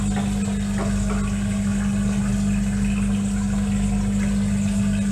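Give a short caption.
Indesit front-loading washing machine with water running through it and a steady low machine hum, after its intermediate spin.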